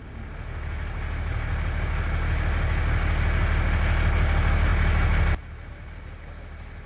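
Heavy vehicle's engine rumbling as it draws near, growing steadily louder, then cutting off abruptly about three-quarters of the way through; a fainter engine rumble carries on after the cut.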